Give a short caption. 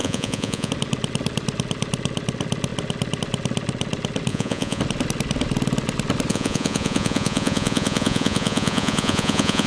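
Combustion engine of a large radio-controlled F4U Corsair model running on the ground with its propeller turning, a fast, even firing.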